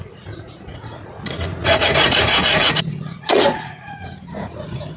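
Hacksaw cutting through a small metal tube in a quick run of rapid, short strokes lasting about a second and a half, followed by a single sharp knock.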